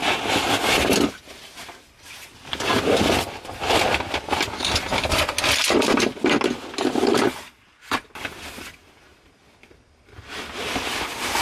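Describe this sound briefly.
Metal frame parts of a folding camp cot clinking, rattling and scraping as they are handled and fitted together, with fabric rustling, in four spells of activity separated by short pauses.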